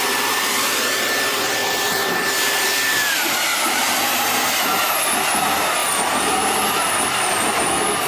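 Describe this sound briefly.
Tatra 813 8x8 trial truck's diesel engine working hard under load on a steep climb, a loud, steady racket with whining tones that rise, hold and fall with engine speed.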